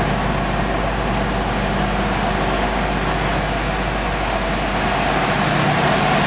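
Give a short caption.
LNER Class A4 Pacific three-cylinder steam locomotive drifting slowly into the platform with its train, a steady rumble of wheels and running gear.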